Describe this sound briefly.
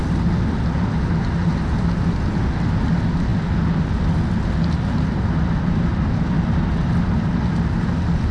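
Steady rushing wind on a bicycle-mounted action camera's microphone while riding along, with the low rumble of the tyres rolling on the road beneath it.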